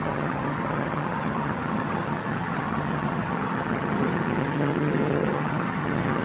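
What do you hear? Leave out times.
Steady outdoor background noise.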